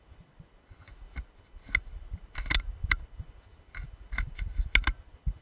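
BSA R10 air rifle being handled: a run of sharp clicks and knocks, about ten spread over four seconds, with low bumps as the gun and scope are moved.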